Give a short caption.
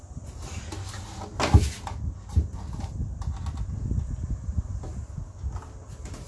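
Handling knocks and sharp clicks as a mesh grille cover is fitted and pressed onto a particleboard speaker cabinet.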